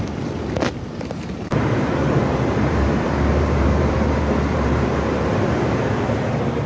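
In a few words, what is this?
suitcase wheels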